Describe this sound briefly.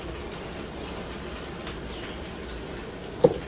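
Heavy cream poured from a carton into a pan of pasta simmering on a gas stove, over a steady hiss from the pan.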